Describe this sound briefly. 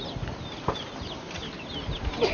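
Chickens clucking and peeping in quick short calls, with a few light knocks.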